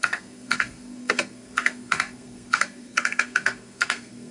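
Typing on an Apple IIe keyboard: about ten keystrokes at an uneven pace, many heard as a quick double click of press and release, over a faint steady hum.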